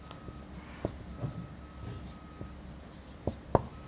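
Marker pen writing on a whiteboard: faint strokes and taps of the tip, the sharpest about a second in and two close together near the end.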